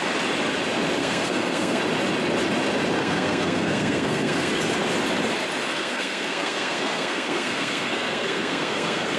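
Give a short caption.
Freight train of covered hopper cars rolling past at speed: a steady loud rumble and rattle of steel wheels on rail, with the clickety-clack of wheels over rail joints.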